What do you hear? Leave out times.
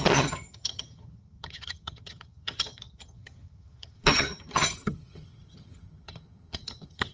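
A wrench and metal tool parts clicking and clinking on a lathe's quick-change tool post while the cutting-tool height is adjusted.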